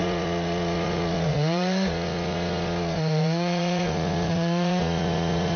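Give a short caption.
Husqvarna 572XP chainsaw fitted with Oregon RD ripping chain, making a freehand rip cut along the grain of a log.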